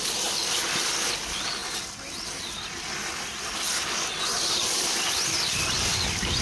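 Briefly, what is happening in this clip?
A 1/14-scale electric RC rally car driving on loose ground: a high motor whine that rises and falls with the throttle over the hiss of the tyres.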